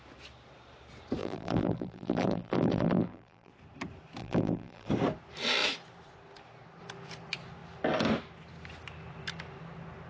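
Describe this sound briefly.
Tools and metal parts clunking and knocking against a boat's helm as the steering-wheel fitting is worked on.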